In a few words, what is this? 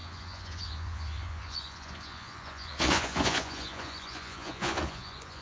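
hay bag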